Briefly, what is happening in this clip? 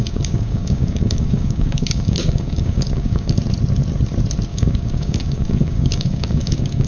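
Wood fire crackling in a fireplace: a steady low rumble of burning with sharp pops and snaps at irregular intervals.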